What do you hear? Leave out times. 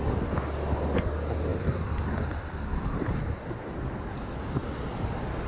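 Road traffic: cars running past with a steady low engine hum.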